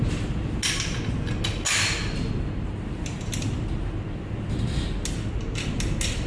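Metal hardware and steel tubing of a foldable pull-up station frame clinking as a bolt is fitted through the crossbar by hand: a scattered series of sharp metallic clicks, the loudest about two seconds in.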